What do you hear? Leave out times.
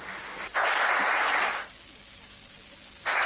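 Audience applauding in two stretches.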